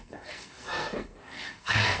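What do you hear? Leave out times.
A man's heavy, rapid breathing from hard exertion during burpees.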